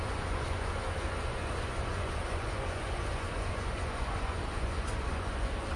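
Ferry boat's engine running steadily under way, a constant low rumble.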